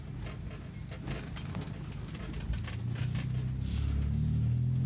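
Daihatsu Sigra's engine and aftermarket exhaust droning in the cabin while driving. About three seconds in, the drone grows louder and steadier.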